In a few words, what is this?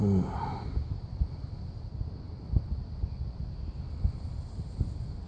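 handling noise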